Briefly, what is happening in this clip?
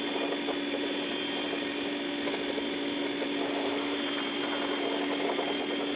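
Pressure washer running: a steady motor hum under the hiss of the water jet spraying on the metal seeder discs.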